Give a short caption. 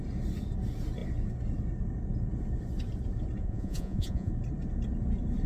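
Steady low hum of a parked car's cabin.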